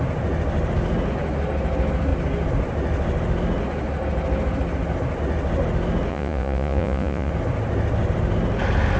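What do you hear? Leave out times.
Heavy diesel truck engine idling steadily, an even low rumble.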